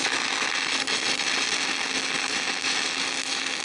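Stick (shielded metal arc) welding arc from a 1/8-inch 7018 low-hydrogen electrode running a bead on steel plate: a steady crackle that holds its level throughout.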